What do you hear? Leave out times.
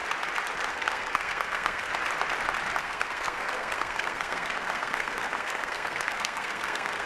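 Audience applause.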